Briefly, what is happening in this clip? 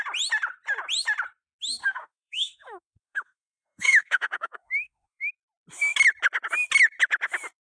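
Grey francolin calling.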